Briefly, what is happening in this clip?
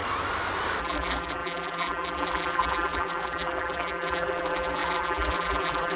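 Steady outdoor background noise: an even hiss over a low rumble.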